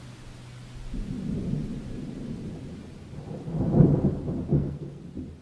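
Rolling thunder over a faint steady hiss of rain. The rumble swells to its loudest about three and a half seconds in, then fades.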